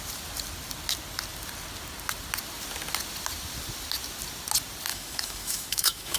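Wood fire crackling in a small firebox stove: irregular sharp pops and ticks over a faint low rumble.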